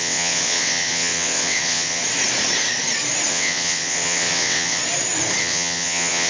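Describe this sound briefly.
Several wing-class slot cars racing flat out on a large multi-lane track, their small electric motors giving a loud high-pitched whine that swoops up and down again and again as the cars accelerate down the straights and brake into the turns.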